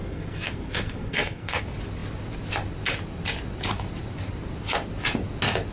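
A deck of tarot cards shuffled by hand: faint, short card clicks at an uneven pace, roughly two a second.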